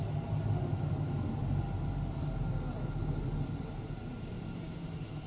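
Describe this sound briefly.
Namma Metro electric train running along the line.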